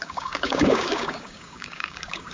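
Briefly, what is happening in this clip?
Irregular splashing and scuffling at the water's edge as a large Murray cod is handled in the shallows, with a man's heavy breathing.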